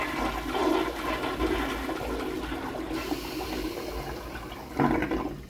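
American Standard Afwall toilet bowl flushing: a steady rush of water swirling down the drain that slowly eases off. A brief louder surge comes near the end, then the sound drops quieter as the bowl refills.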